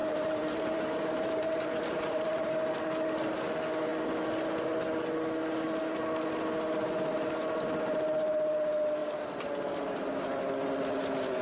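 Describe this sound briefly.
Homemade ride-on mini train rolling along its track: a steady mechanical whine with an even rattle from the steel wheels and running gear.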